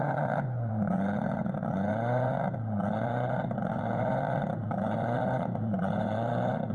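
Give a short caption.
Engine of an amphibious vehicle running on the water.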